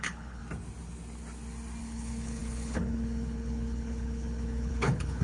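Ford F-550's 6.7-litre Power Stroke diesel V8 idling with a steady hum. A few sharp clicks and knocks come through, the loudest two near the end.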